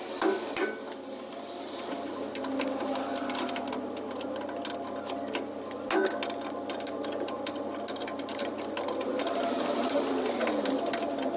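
Rubber mallet striking a stuck lower ball joint to drive it out of the truck's control arm: a fast run of many small knocks, with two louder blows, one about half a second in and one about six seconds in.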